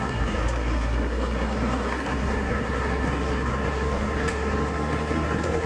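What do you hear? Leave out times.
Pickup truck's turbo-diesel engine with compound turbos, heard from inside the cab, running steadily while towing a trailer.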